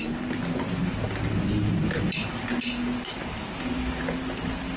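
Metal tongs clinking against a stainless steel pot as a baby feeding bottle is turned in boiling water for sterilizing. There are several sharp clicks, bunched together near the middle.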